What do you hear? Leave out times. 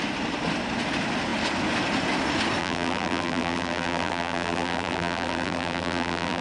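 A Class 37 diesel locomotive (English Electric V12 engine) hauling an engineering train slowly past.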